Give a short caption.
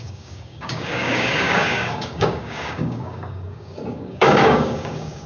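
A cloth rubbing across a hard kitchen countertop in wiping strokes.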